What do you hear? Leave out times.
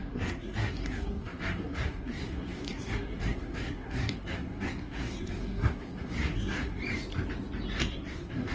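Eating by hand: fingers squishing and mixing rice on a plate, and chewing with mouth clicks, a run of soft irregular clicks and smacks.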